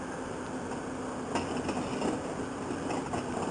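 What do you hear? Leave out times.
Volvo crawler excavator's engine running steadily, with scattered irregular metal clanks and clinks as its orange-peel scrap grapple bites into and drops scrap steel.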